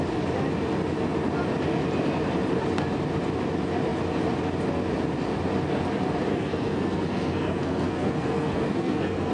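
Steady cabin noise inside an Airbus A300 airliner on final approach with flaps extended: the jet engines running and air rushing past the fuselage, with a faint steady hum.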